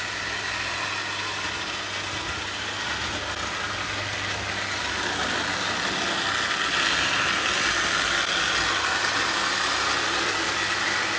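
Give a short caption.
Postwar Lionel O gauge electric trains running on three-rail track: a steady whir of motors and wheels on the rails over a low electric hum.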